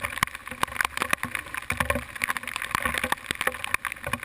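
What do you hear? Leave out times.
Hail and rain pelting the helmet camera in a dense, crackling patter, over the steady running of a 2008 Kawasaki KLR650's single-cylinder engine on a dirt trail.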